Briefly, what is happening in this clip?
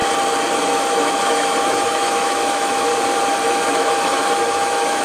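Metal lathe running steadily while a carbide-insert tool turns down a connecting rod held between the chuck and a centre. A steady whine from the machine runs under the even noise of the cut.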